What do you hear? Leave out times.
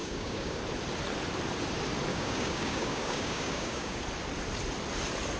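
Ocean surf washing up and running back over the sand at the shoreline, a steady rushing wash of waves.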